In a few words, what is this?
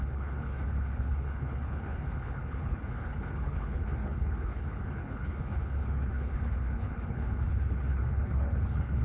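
vehicle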